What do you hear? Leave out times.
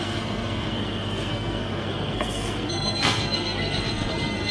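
Steady background noise of a working commercial kitchen with a low hum.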